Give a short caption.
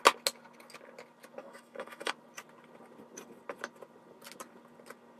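Poplar slats with 1/8-inch masonite splines being pressed together by hand in a dry fit: a scattered series of light wooden clicks and knocks.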